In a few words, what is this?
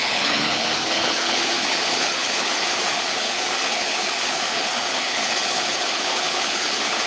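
table saw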